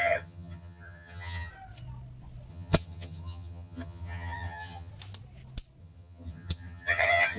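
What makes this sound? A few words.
rooster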